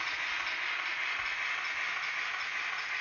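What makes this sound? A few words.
model train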